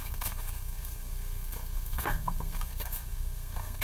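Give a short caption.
Tarot cards being shuffled and handled by hand: a run of light, irregular clicks and flicks of card edges.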